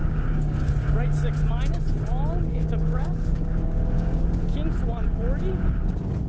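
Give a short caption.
Subaru Impreza WRX STI rally car's turbocharged flat-four engine running hard at steady high revs on gravel, with a dense hiss of tyres on loose gravel and many sharp ticks of stones hitting the car.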